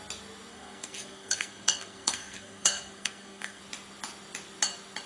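Steel spoon stirring and mashing chopped boiled egg with mayonnaise in a bowl, the spoon clinking against the bowl about three times a second from about a second in. A faint steady hum lies underneath.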